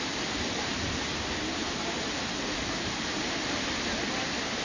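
Multnomah Falls, a tall two-tier waterfall, rushing steadily: a constant, unbroken hiss of falling water.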